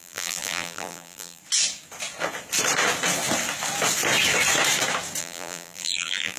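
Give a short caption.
Budgie and chihuahua puppies scuffling on a towel: irregular rustling bursts of fluttering wings and scrabbling paws.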